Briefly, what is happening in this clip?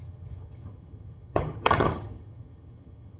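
Handling noise from smartphone repair parts being moved and set down by hand.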